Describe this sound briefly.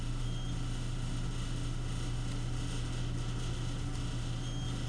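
Montgomery hydraulic elevator: a steady low hum with a faint hiss from inside the cab.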